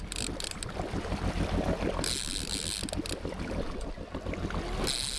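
Fishing boat's engine running with a steady low rumble under wind and water noise, and a high hiss that comes and goes for about a second at a time, twice.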